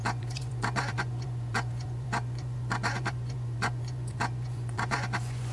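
A string of short, irregular clicks, a few a second, over a steady low hum.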